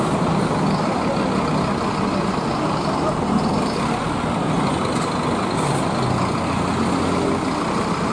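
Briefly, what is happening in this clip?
Scania K310iB coach's rear-mounted diesel engine running steadily at low speed as the bus creeps past at close range.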